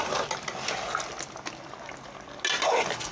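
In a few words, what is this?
stirring spoon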